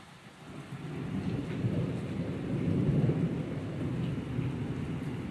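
Thunder rumbling after a lightning flash: it builds about a second in, is loudest around the middle and fades near the end. Steady rain falls throughout.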